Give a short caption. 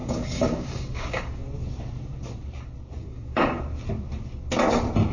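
Metal butchering tools knocking and clattering on a wooden butcher block.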